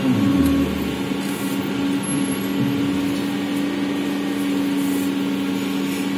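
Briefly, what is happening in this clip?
1989 Ikarus-Ganz 280.94 trolleybus with Ganz electrical traction equipment.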